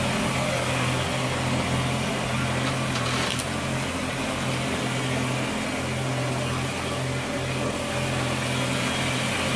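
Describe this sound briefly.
Kubota BX compact tractor's three-cylinder diesel engine running steadily at a constant speed as the tractor drives slowly closer over gravel.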